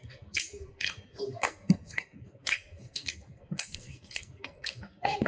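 Close-up eating sounds: wet lip smacks and chewing from people eating rice and curry with their hands, sharp and irregular, two or three a second.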